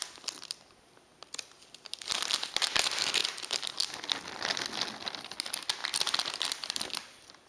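Plastic soft-bait packet crinkling as it is opened and handled, in two stretches with a quieter lull from about a half to two seconds in.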